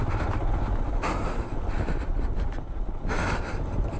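A motorcycle engine running with a steady low rumble, with three short bursts of rushing noise across it, the first near the start, one about a second in and one past three seconds.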